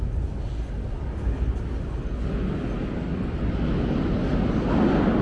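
Metro train rumbling, its rushing noise building steadily louder from about halfway through.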